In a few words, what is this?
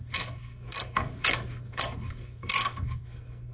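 ratchet wrench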